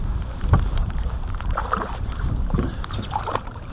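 Wind buffeting the microphone and water slapping against the side of a small fishing boat, with a hooked bass splashing at the surface beside the boat as it is landed by hand, a few short splashes and knocks.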